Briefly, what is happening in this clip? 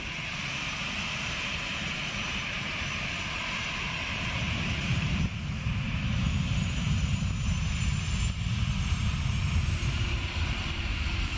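Dassault Falcon 7X business jet taxiing, its three rear-mounted Pratt & Whitney Canada PW307A turbofans running at low thrust with a steady whine.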